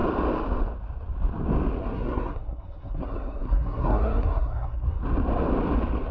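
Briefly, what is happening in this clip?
Wind buffeting the camera's microphone, with a snowboard's edge scraping and hissing across groomed snow.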